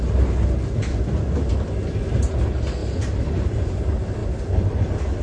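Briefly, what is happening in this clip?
Passenger train running, heard from inside the carriage.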